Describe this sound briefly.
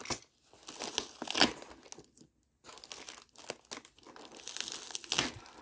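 Packing tape on a cardboard box being slit with a utility knife and picked and peeled by hand: irregular crinkling, scraping and tearing.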